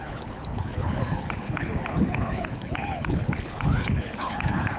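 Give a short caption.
Footsteps of many marathon runners on the road, mixed with roadside spectators' voices calling out as the runners pass.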